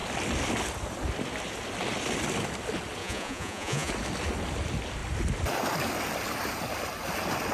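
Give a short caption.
Sea waves washing in at high tide on a big spring tide: a continuous surf noise that swells and eases with each wave.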